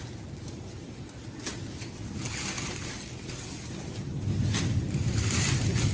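Dry leaves and stems rustling and crackling in short bursts as dried-out garden plants are pulled up by hand, over a low rumble of wind on the microphone that grows louder near the end.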